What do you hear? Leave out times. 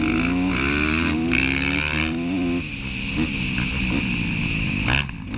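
Dirt bike engine, close to a helmet-mounted microphone, revving up and dropping back again and again as the rider works the throttle and gears.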